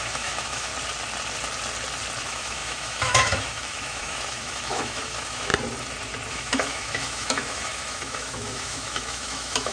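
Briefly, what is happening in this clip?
Chopped red onion sizzling in melted butter in a frying pan, stirred with a wooden spatula that scrapes and taps against the pan. The sizzle slowly dies down.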